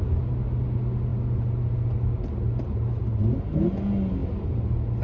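A 2007 Acura TSX's 2.4-litre four-cylinder engine heard from inside the cabin, running at a steady pitch, with a brief rise in pitch about three and a half seconds in before it settles back.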